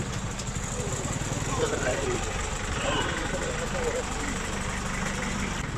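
A motor vehicle engine idling steadily close by, under faint scattered voices.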